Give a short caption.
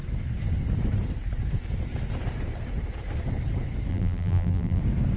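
Wind buffeting an action camera's microphone at riding speed, mixed with the rumble of a downhill mountain bike's tyres rolling over hardpacked dirt. A steady, heavy rush that rises and falls with the trail.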